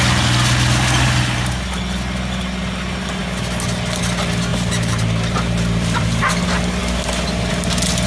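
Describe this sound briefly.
Polaris Ranger Diesel UTV on rubber tracks driving: a steady diesel engine drone with clicks and rattles from the tracks.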